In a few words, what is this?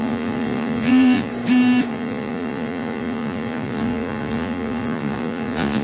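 sewing machine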